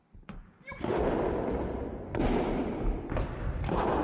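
Soft tennis rally: a rubber soft-tennis ball struck by rackets and bouncing on a wooden gym floor, a series of sharp hits starting about a second in, each ringing on in the hall's echo. A brief high shoe squeak comes near the end.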